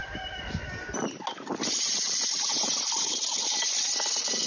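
A sponge scrubbing soapy dish soap over the rusted steel cooking surface of a Blackstone griddle, a steady scratchy hiss that starts about one and a half seconds in.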